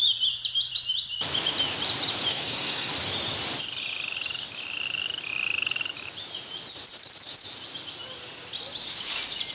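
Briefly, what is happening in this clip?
Layered nature ambience.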